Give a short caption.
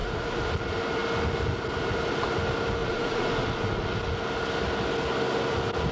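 Boat engine running under way, a steady hum under heavy wind noise on the microphone.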